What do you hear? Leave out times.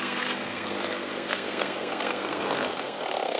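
Walk-behind gas lawn mower engine running steadily while cutting grass.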